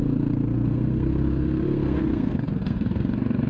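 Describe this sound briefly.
ATV engine running steadily under way.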